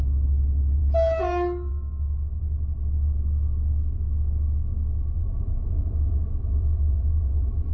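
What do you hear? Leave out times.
Cab of a Bombardier AGC bi-mode multiple unit pulling away from a stop and gathering speed, with a steady low rumble and hum and scattered clicks from the running gear.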